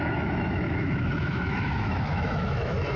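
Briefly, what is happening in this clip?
Jet engines of a twin-engine airliner at takeoff thrust: a low, steady rumble during the roll that swells into a loud roar as the aircraft climbs overhead, with several tones sliding down in pitch as it passes.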